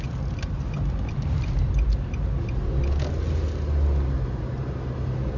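Steady engine rumble and road noise inside a moving car's cabin. A light, regular ticking runs at about three ticks a second through the first half, then stops.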